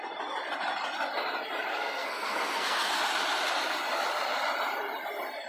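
Autorack freight cars rolling past on steel wheels and rails, a loud continuous rumble that swells to its peak about three to four seconds in and eases off toward the end.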